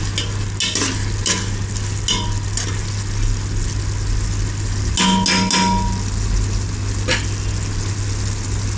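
A metal ladle stirring a thick chana dal and bottle gourd curry in an aluminium pot, with scattered clicks and scrapes of metal on metal and a cluster of louder knocks about five seconds in. A steady low hum runs underneath.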